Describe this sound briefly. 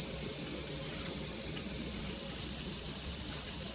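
A steady, high-pitched insect chorus that drones without a break.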